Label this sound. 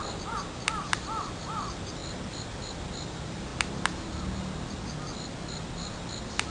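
animal call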